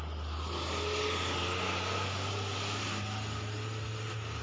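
A motor vehicle's engine idling, a loud, steady, low hum that steps up slightly in pitch a little past halfway.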